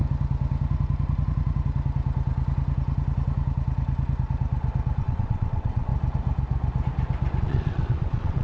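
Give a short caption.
Motorcycle engine running with a steady low pulse, heard close up from a handlebar-mounted camera as the bike rides slowly out onto the road.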